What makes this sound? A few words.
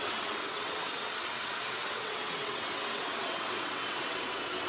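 power tool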